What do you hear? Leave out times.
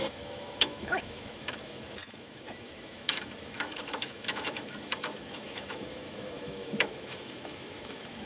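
Steel ball joint press, adapter cups and hand tools clinking and clattering in irregular sharp taps as the press is fitted to the steering knuckle to press in new ball joints.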